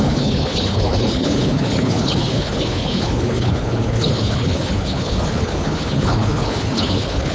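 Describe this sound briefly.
Steady background hum of a large hall.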